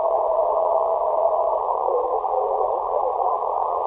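Shortwave receiver audio of the 40-metre amateur band in CW mode from a WebSDR, band-pass filtered to a narrow band of static hiss. A steady single tone stops just under two seconds in, then short wavering and sliding tones follow as the receiver is tuned across signals.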